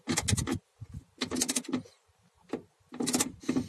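Hand ratchet and socket clicking in short bursts with pauses between, as a door check-strap bolt is tightened by hand.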